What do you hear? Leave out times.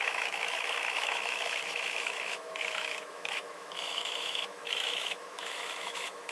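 A Shinto wood rasp filing the plastic of an ABS electrical box: repeated scratchy rasping strokes with short pauses between them.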